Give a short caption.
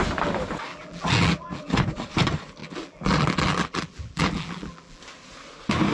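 A plastic tarp rustling and crinkling as it is handled over a pole roof.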